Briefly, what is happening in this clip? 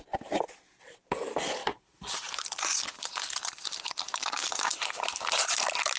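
Cardboard trading card boxes being handled on a table, with scraping, rubbing and tapping in short bursts.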